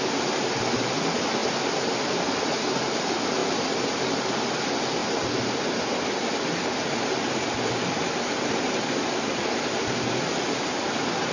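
Small waterfall pouring between rock boulders, heard close up: a steady, unbroken rush of water.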